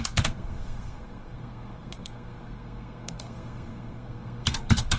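Short sharp clicks from a computer keyboard and mouse: a quick cluster at the start, a pair about two seconds in, another pair about three seconds in, and a further cluster near the end.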